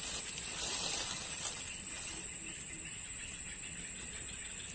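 Steady high-pitched buzzing of insects, pulsing rapidly, over a quiet swamp.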